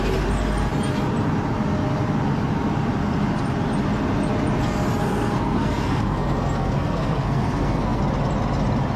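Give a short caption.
ASV RT-40 compact track loader's diesel engine running steadily, heard from inside the cab while the bucket pushes and grades loose dirt.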